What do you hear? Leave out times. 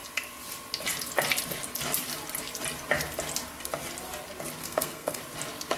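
Cumin seeds, peppercorns and cashew nuts frying in hot oil in a clay pot: a steady sizzle with frequent small irregular crackles and pops.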